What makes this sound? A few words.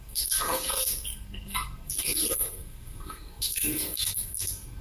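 pouring water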